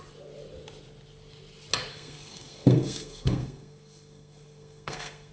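A spatula scraping cake batter from a steel mixing bowl and spreading it in a metal cake tin, with about five short knocks of utensil on metal, the loudest about two and a half seconds in.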